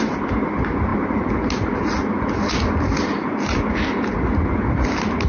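Plastic stickerless 3x3 Rubik's cube being turned by hand, its layers making quiet, irregular clicks as an algorithm is worked through.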